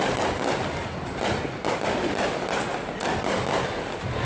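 Aerial firework shells bursting one after another in a string of sharp bangs, with the heaviest, deepest boom near the end.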